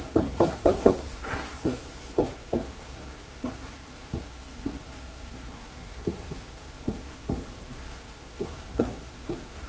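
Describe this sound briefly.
Dry-erase marker writing on a whiteboard.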